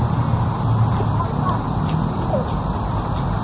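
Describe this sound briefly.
Insects, the chorus of a shaded tropical park, droning continuously on one steady high-pitched tone.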